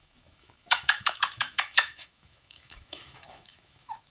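A quick run of light clicks, about seven a second for a second, then a few fainter ticks: a young puppy's claws tapping on the whelping-pen floor as it toddles.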